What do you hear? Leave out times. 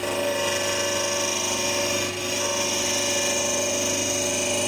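Disc sander running, its abrasive disc grinding the edge of a black plastic recoil-pad back plate.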